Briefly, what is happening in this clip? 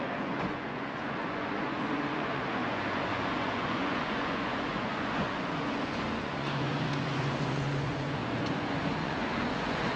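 Steady road traffic.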